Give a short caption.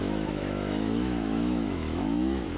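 Two-stroke engine of a KTM 300 TBI enduro motorcycle being ridden off-road, revving up and falling back again and again as the throttle is worked.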